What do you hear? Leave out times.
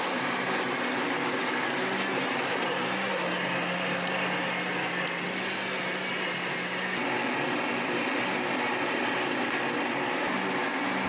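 Electric blender running steadily as it purées eggs, apple, raisins, carrot and coconut oil into cake batter.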